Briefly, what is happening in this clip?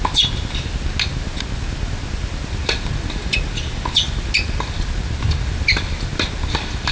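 Tennis ball struck by rackets and bouncing on a hard court during a rally.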